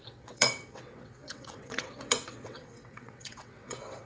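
Close-up chewing of a soft beef and vegetable stew, with small wet mouth clicks and a couple of sharper clicks about half a second and two seconds in.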